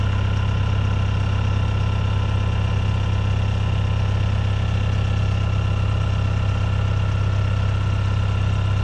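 Horizontal directional drill's engine running at a steady speed, with a steady high whine over it, while its hand controls raise part of the machine.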